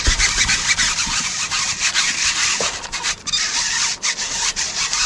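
Steady rasping, rubbing noise, with a few low thumps near the start.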